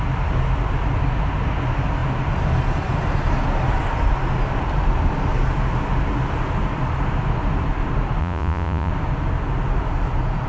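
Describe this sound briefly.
Steady road noise of a car being driven: a low, even rumble of tyres and engine that holds level throughout.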